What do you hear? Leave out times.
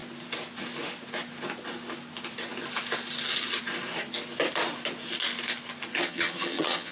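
A mailed package being worked open by hand and with the teeth: soft rustling and scraping.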